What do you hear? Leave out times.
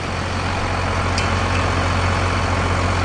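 Steady sound of farm diesel engines idling.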